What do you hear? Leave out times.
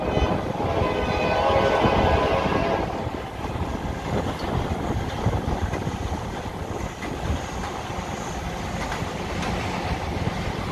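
CSX freight train of autorack cars rolling over a steel railway bridge with a steady rumble and clickety-clack of wheels on rail.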